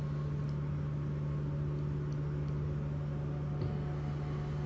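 Steady low electrical-sounding hum over a faint hiss, with a few faint ticks.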